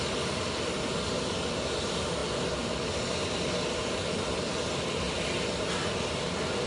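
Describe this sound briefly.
Narrow-gauge steam locomotive hissing steam steadily at close range.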